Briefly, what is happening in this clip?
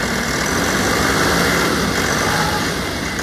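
Diesel engine of a 2018 Mahindra 2655 55 hp tractor running steadily.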